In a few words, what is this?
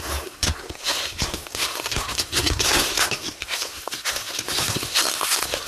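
footsteps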